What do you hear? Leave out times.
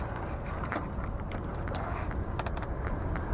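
Riding noise from an e-bike: a steady low rumble of wind and road with many scattered sharp ticks and clicks.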